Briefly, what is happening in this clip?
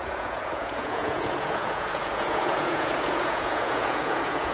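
Barrett Gauge 1 live-steam J65 tank locomotive running with its train of wagons on the garden track: a steady rolling and running noise of small wheels on rail, with steam from the engine.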